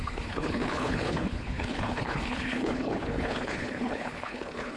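Mountain bike riding down a dirt trail: wind rushing over the microphone and tyres rolling on dirt with a steady hum, with scattered clicks and knocks as the bike goes over bumps. The noise dies down gradually near the end.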